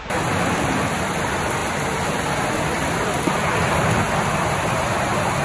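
Heavy rain pouring down steadily, a dense even hiss of drops on the ground and trees, starting abruptly just after the beginning.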